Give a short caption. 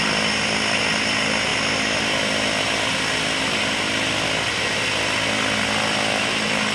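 Cessna Grand Caravan turboprop engine starting.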